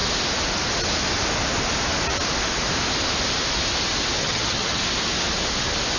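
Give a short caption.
Loud, steady rush of air over the microphone of a camera riding on an RC glider's wing in flight in gale-force wind.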